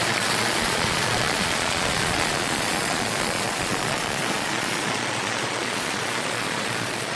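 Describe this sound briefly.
Creek water rushing steadily over rocks in small cascades.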